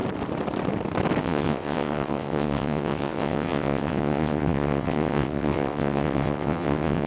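Wind buffeting the microphone on a moving motorboat, over the steady running of the boat's motor and water along the hull.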